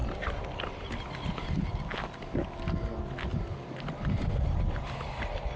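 Footsteps of people walking: irregular soft thuds and scuffs, with clicks and knocks from a hand-held camera being carried.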